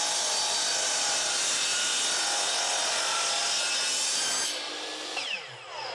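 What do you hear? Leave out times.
DeWalt chop saw starting up and cutting through a metal slide-out gear rack: a sudden start with a brief rising whine.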